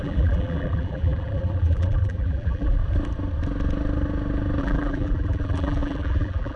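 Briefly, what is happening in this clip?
Off-road dirt bike engine running through a harescramble course, with scattered knocks and clatter throughout.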